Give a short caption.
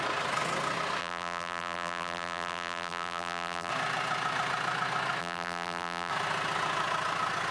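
1998 John Deere 310E backhoe's four-cylinder diesel engine idling steadily.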